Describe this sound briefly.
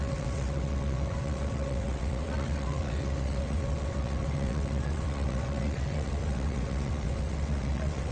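Passenger ferry's diesel engine running steadily with a deep drone, a thin steady whine above it, over the rush of the churning wake.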